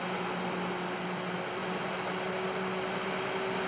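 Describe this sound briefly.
A self-propelled Claas Jaguar forage harvester runs steadily, with a constant machinery drone and hum, as it chops silage maize and blows it through its spout into a silage truck driving alongside.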